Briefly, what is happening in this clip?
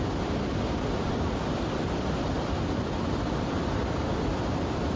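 Ocean surf breaking on a beach: a steady, even rush of waves with no single crash standing out.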